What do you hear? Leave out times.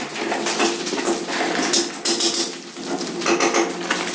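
Paper cement sack rustling and crackling in quick irregular bursts as it is shaken out to scatter dry cement powder.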